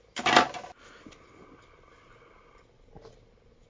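A short clatter of plastic coolant-hose helping-hand arms being gathered up and moved on a wooden board under a second in, then a few faint clicks about three seconds in.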